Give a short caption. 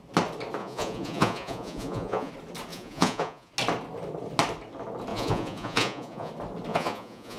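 Foosball game in play: quick, irregular clicks and knocks of the ball being struck by the table's players and of the metal rods being slammed and spun.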